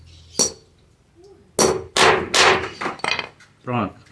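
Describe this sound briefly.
Hammer blows on the steel punch of a hand-struck airgun slug die, pressing a lead slug in the die as it stands on the floor.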